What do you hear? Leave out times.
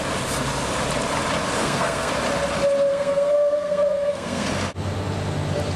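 Heavy log lorry's diesel engine running as the loaded truck pulls off the weighbridge.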